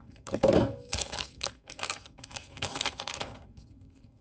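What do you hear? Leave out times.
Foil trading-card booster pack being torn open and its wrapper crinkled.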